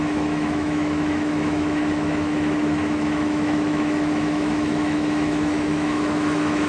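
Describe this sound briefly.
S&T TIPL-4 precision tool room lathe running with the carriage on longitudinal power feed: a steady mechanical hum with a strong, constant tone.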